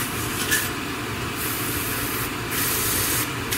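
Airbrush spraying in on-and-off hissing bursts as the trigger is worked: several short puffs, then two longer bursts of about a second each in the second half.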